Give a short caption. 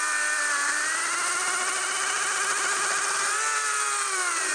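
ES Industries LCHS1454 54V cordless chainsaw running at full speed and cutting through an 8 cm log: a steady electric motor and chain whine.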